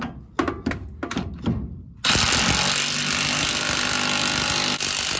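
Impact wrench running on the 1 5/16-inch socket, driving the new pitman arm's retaining nut tight onto its wedge fit. It starts nearly two and a half seconds in and runs evenly, after a few sharp metallic knocks as the nut and socket are put on.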